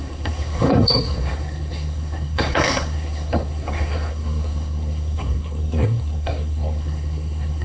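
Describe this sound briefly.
Wooden knocks as turned hardwood table legs are tapped onto the tenons of a curved rail during a dry fit.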